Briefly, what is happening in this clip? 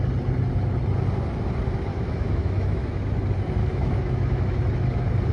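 Heavy diesel engines of a Komatsu PC1250 hydraulic excavator loading a Komatsu HD785 dump truck, running with a steady low hum.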